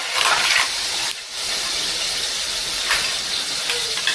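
Hot oil sizzling steadily in a pot of frying french fries, with a few light clicks of a metal skimmer against the pot as the fries are lifted out.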